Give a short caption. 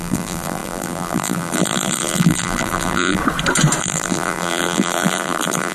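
Underwater ambience at a deep wreck.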